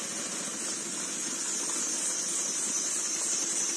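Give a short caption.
Motorcycle engine running steadily while riding, an even drone that holds the same level throughout.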